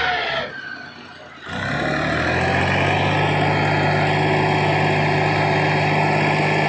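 Tractor diesel engine running steadily under load as the bogged-down tractor tries to pull itself out of soft mud. The sound drops away briefly about half a second in, then the engine holds a steady note.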